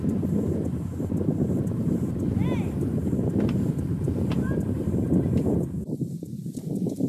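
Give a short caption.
A utility vehicle's engine running hard as it tows a rope.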